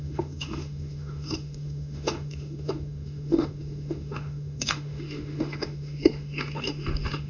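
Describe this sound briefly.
Close-up chewing of crispy breaded fried katsu.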